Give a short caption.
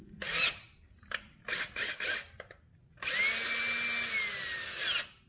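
Cordless drill on low speed, run in several short bursts.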